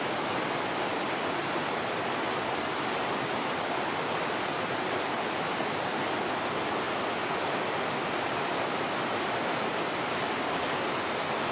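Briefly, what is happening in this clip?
River water rushing, a steady even noise with no breaks.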